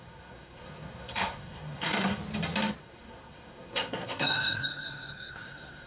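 Spring-loaded metal letterbox flap clattering as things are pushed through it: a run of sharp clacks, and the last one leaves a ringing metallic tone that fades slowly.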